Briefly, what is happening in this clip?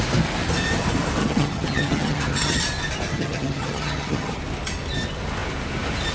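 Freight train's open hopper cars rolling past on steel wheels, with steady rumble and clicking over the rail joints. Short high wheel squeals chirp again and again throughout.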